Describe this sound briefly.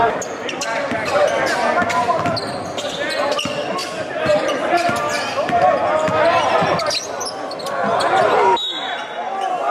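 Live court sound of a basketball game: a basketball bouncing on the hardwood floor in repeated sharp impacts, among the voices of players and spectators.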